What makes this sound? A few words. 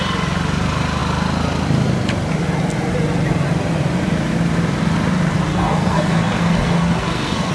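engine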